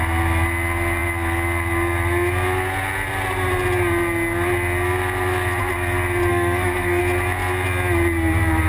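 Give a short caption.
BMW sport bike's inline-four engine running hard on a track, heard from a camera mounted on the bike.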